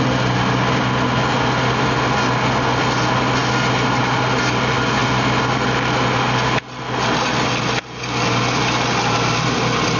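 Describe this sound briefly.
Compact tractor's engine running at a steady speed while driving its rear-mounted snowblower, with an even, constant hum.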